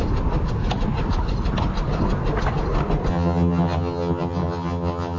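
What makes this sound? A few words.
steam train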